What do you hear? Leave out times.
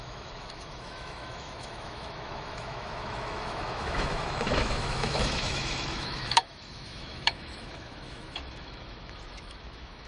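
City bus engine running close by.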